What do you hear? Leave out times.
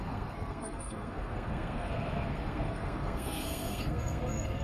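Road traffic at a city junction: a steady low engine rumble that slowly builds as a large coach draws near.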